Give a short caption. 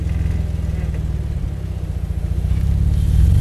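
A Jeep Wrangler Unlimited's engine pulling steadily at low speed as the Jeep crawls its big tyres up and over boulders.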